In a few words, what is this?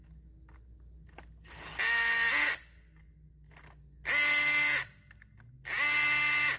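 power driver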